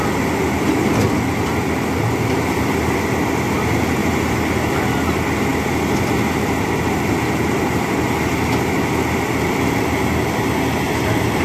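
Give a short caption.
Caterpillar hydraulic excavator's diesel engine running steadily, an even drone with no revving.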